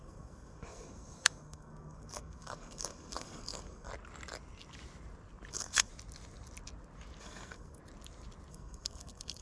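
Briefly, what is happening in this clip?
Irregular clicks, scrapes and crunching handling noises close to the microphone.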